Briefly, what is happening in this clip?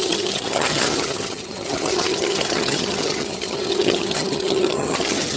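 Upright vacuum cleaner running over a shaggy rug, its motor humming while it crackles and crunches, sucking up confetti, foil streamers and balloon scraps.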